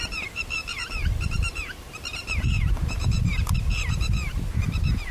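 Eurasian wigeon calling: many short whistled calls that bend downward in pitch, following one another several times a second. A low rumble comes and goes in gusts underneath.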